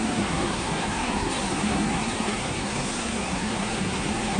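Steady room noise: an even hiss with a faint low hum, with one faint tick about one and a half seconds in.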